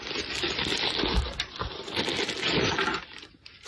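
Plastic packaging crinkling and rustling as it is pulled off a light stand, dying away about three seconds in, followed by a short soft knock near the end.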